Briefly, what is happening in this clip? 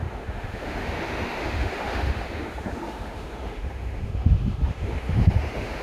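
Small waves breaking and washing up on a sandy shore.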